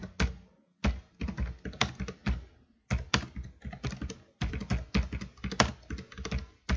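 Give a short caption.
Typing on a computer keyboard: runs of rapid keystroke clicks.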